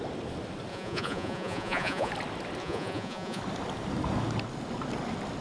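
Sea kayak paddle dipping and dripping on calm water: a few small plinks and splashes from about a second and a half to two seconds in, over a faint steady hiss of the sea.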